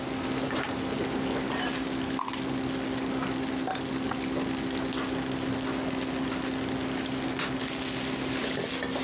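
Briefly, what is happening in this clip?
Fried rice sizzling in a wok over a gas flame while a wooden spatula stirs it, scraping and clicking against the pan many times. A steady low hum runs underneath.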